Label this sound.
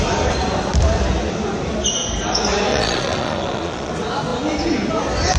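basketball bounce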